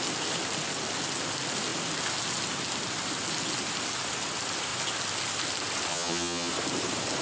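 A steady, even hiss like rain, getting a little louder near the end.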